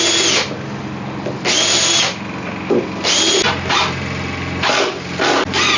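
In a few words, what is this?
power tools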